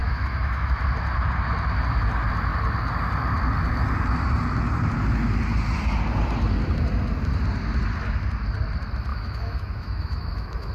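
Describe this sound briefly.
A vehicle passing by.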